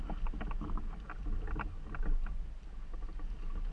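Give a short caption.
Water slapping and splashing against the side of an inflatable boat under sail, in many short irregular splashes, over a steady low rumble of wind buffeting the microphone.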